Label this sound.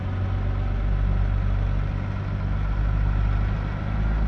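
truck engine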